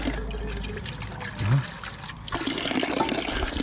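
Water running from an outdoor garden tap into a bowl, the stream splashing steadily as the bowl fills.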